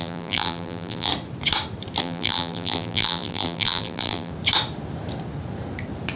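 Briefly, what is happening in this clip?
Eafengrow EF966 folding knife being flicked open and snapped shut again and again.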